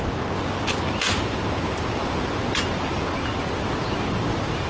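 Sharp cracks from a rifle: a loud one about a second in and a softer one about a second and a half later, with a few faint ticks around them, over a steady background hiss.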